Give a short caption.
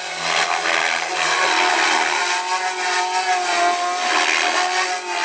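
Goblin 570 electric RC helicopter with a Scorpion brushless motor spooling up.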